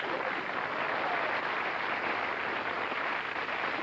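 Studio audience applauding and laughing at a punchline, a steady din of clapping.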